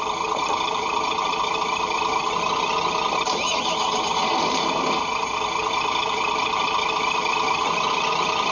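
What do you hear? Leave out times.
RC truck sound module (GT Power) playing a diesel truck engine running steadily through its small speaker.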